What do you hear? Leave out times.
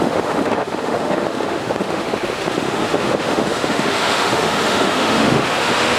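Distant small engines of riding rice transplanters running steadily, mixed with wind noise on the microphone.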